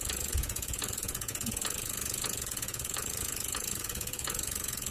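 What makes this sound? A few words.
bicycle freehub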